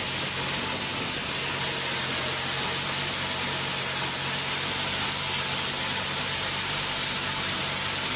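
Swaraj 744 FE tractor's three-cylinder diesel engine running steadily, a low even hum under a constant hiss.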